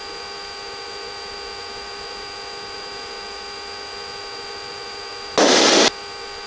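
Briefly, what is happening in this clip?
Steady hiss and hum of a Cessna 172's headset intercom feed, carrying the engine and propeller drone in flight as a fixed set of steady tones.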